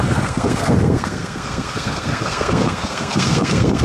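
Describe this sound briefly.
Gusty wind buffeting the microphone, with small waves washing against the rocks, in uneven surges.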